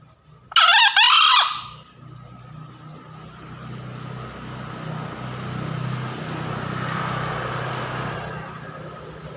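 Male green junglefowl crowing once: a short, loud two-part call about a second in.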